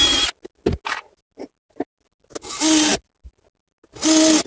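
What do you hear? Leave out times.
Cordless drill run in six short bursts into a wooden crate frame, its motor whine climbing briefly in pitch within some bursts.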